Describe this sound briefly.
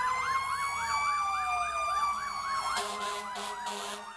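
Several fire engine sirens sounding at once as the trucks pass. Fast yelping warbles and slower wails rise and fall in pitch, all overlapping.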